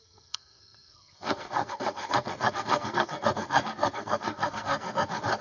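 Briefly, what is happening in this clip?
Handsaw cutting through a wooden plank in back-and-forth strokes.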